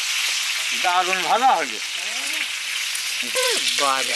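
Pieces of grouper deep-frying in hot oil in a wide, flat iron pan over a wood fire: a steady sizzle. A person's voice breaks in twice, briefly, about a second in and again near the end.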